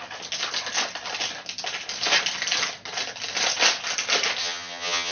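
Crinkly wrapper of a Cirkul flavor cartridge being torn open and crumpled by hand, in irregular rustles and crackles.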